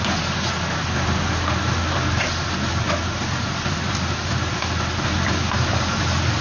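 Pork pieces frying faintly in a nonstick pan, with a plastic spoon clicking against the pan five or six times as it stirs them.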